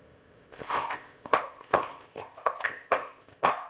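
Speed Stacks plastic sport-stacking cups being rapidly stacked up and brought down on a stacking mat: a quick run of hollow plastic clacks, about two to three a second, beginning about a second in.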